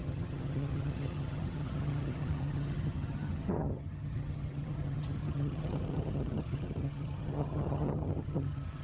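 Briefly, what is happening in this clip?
Motorbike engine running on the move, with road and wind noise on the microphone; the engine note and the rushing noise shift a few times along the way.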